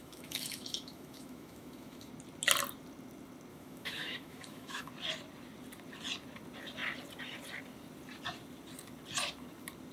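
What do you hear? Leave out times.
Milk being poured into a custard mixture and stirred with a silicone spatula in an enamel saucepan: soft wet scrapes and light taps against the pot.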